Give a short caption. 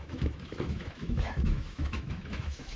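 Several dogs panting and moving about on a wooden deck, with irregular thuds of paws on the boards.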